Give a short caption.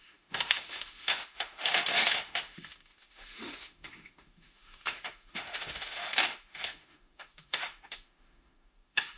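Irregular clicks, clinks and scrapes of small bolts, washers and a metal exhaust heat guard being handled on a workbench, with a few longer rattling scrapes.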